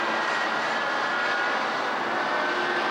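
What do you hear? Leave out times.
Steady rush of distant city traffic.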